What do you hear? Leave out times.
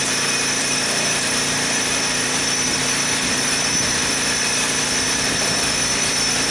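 Steady drone of construction machinery running, a constant hum with a few high whines held over a noisy hiss.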